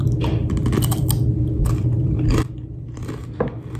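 Someone biting into and chewing a thin, crisp chip close to the microphone: a dense run of sharp crunches for about the first two and a half seconds, then quieter chewing.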